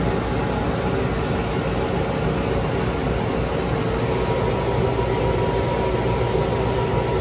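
Laser cutter running while cutting acoustic foam panels: a steady machine hum with held tones, a higher one coming in about halfway.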